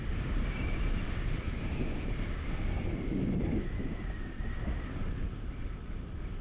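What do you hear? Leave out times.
Wind noise on the camera microphone of a paraglider in flight.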